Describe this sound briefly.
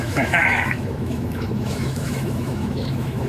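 Water lapping and sloshing around a boat over a steady low hum.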